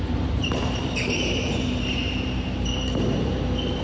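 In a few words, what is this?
shoe squeak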